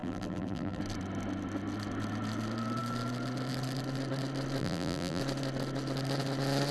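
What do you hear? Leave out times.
Kawasaki ZX-10R's inline-four engine heard on board, its revs climbing and falling as the bike accelerates out of corners and rolls off into them, with rushing wind noise on the microphone.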